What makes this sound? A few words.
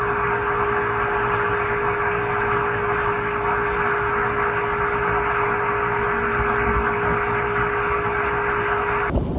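hum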